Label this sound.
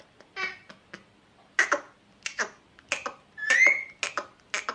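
finger snap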